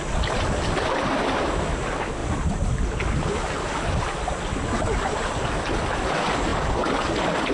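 Wind blowing on the microphone, with a low rumble, over sea water splashing and lapping irregularly.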